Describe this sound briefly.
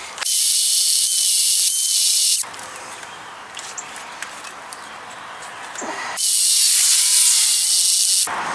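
Cordless drill spinning a composite polishing wheel against the pad contact surfaces of a brake caliper bracket, cleaning the rust off them. It runs in three short bursts with a high motor whine, and in between there is a longer stretch of abrasive hissing that swells and fades.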